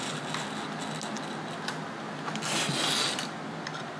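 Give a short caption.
Snap-off utility knife scoring and scraping along a thin vacuum-formed plastic face shell: faint, uneven scratching strokes with a few sharp ticks and some louder scrapes. The blade is already getting dull.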